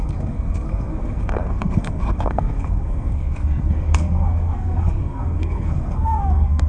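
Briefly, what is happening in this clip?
Football pitch ambience: distant shouts of young players over a steady low rumble, with a few sharp knocks of the ball being kicked.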